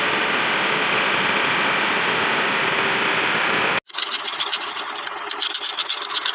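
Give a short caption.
Hand sanding of the crane's flaking painted steel pillar: fast rasping strokes of abrasive paper on metal, rubbing down the old paint before repainting.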